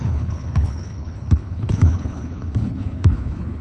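Basketball dribbled on a hardwood gym floor: about seven bounces, spaced roughly half a second to a second apart, with short high sneaker squeaks in the first half.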